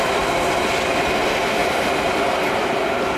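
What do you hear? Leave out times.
S-Bahn Berlin class 481 electric multiple unit pulling away from the platform.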